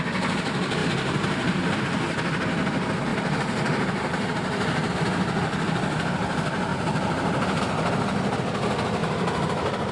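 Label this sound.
steam locomotive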